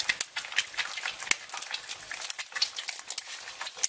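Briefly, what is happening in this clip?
Food sizzling in hot fat: a dense, steady crackle of many sharp little pops.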